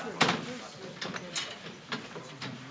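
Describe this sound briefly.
Irregular knocks and clatters of a podium and folding table being lifted and moved on a stage, over a low murmur of people talking in the room.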